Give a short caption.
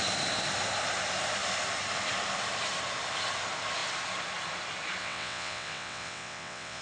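Boeing 777 twin jet engines on the landing rollout. The engine noise builds gently.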